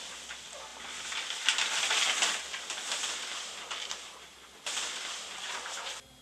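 Sheets of paper rustling and crinkling as they are handled: a long stretch, then a second, shorter one starting suddenly about four and a half seconds in.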